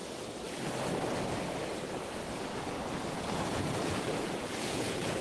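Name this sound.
water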